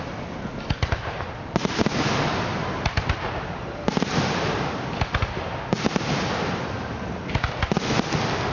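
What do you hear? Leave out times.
Fireworks display going off continuously.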